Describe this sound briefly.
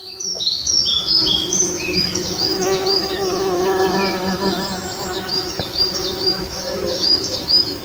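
Summer countryside ambience: insects buzzing steadily, with a bird singing in repeated phrases of quick falling notes that come in three louder bursts.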